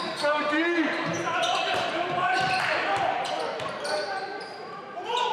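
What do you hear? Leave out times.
A basketball bouncing repeatedly on a hardwood gym floor during live play, with players and spectators calling out.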